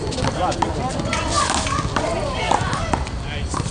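Rubber handball being struck by hand and smacking off a concrete wall and court during a one-wall handball rally: a series of sharp smacks at irregular intervals.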